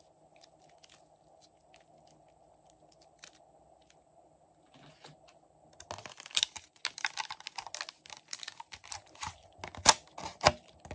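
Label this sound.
plastic packaging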